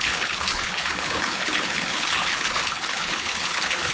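Steady rushing water noise.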